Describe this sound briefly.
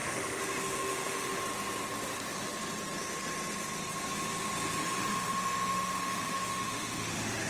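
Farmall tractor engine running steadily, belt-driving an antique burr mill as it grinds soybeans.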